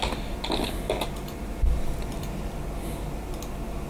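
Keystrokes on a computer keyboard, a short run of taps in the first second or so as a password is typed. A single dull, louder thump follows a little under two seconds in.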